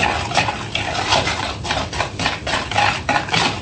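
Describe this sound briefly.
Wire whisk stirring a thin besan (gram-flour) batter in a plastic bowl.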